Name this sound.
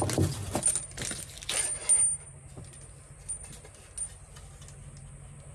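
braided hoses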